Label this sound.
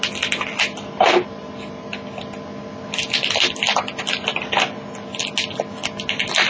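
foil wrapper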